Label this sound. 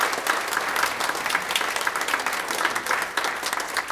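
applause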